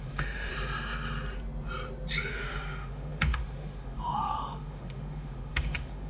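Computer keyboard keys pressed now and then, a few short separate clicks, over a low steady hum.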